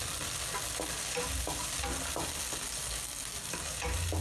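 Chopped garlic sizzling in hot oil in a wok, with chopsticks stirring and knocking against the pan in several short clicks. A low hum grows louder near the end.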